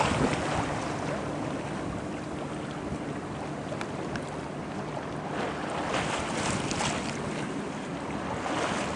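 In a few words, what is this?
wind and waves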